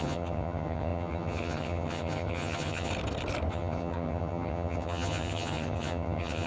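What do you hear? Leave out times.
Typing on a mechanical keyboard: quick key clicks in flurries broken by short pauses, over a steady low hum.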